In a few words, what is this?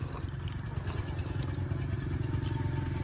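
engine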